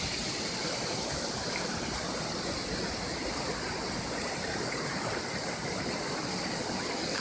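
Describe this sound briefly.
Small waterfall pouring into a rocky pool.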